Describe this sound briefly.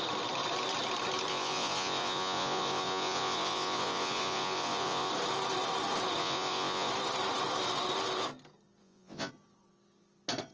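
Baratza Preciso conical burr grinder grinding coffee beans into a portafilter.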